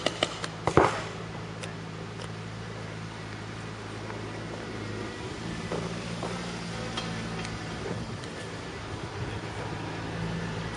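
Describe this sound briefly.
Paintball markers firing: sharp pops in quick volleys.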